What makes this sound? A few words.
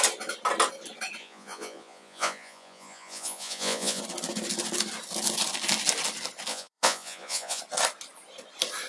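cooking utensils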